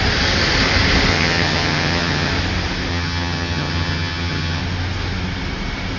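Taiwan Railway Tze-Chiang diesel multiple unit running along the platform: a steady rumble with a low diesel drone that swells and fades, growing gradually quieter.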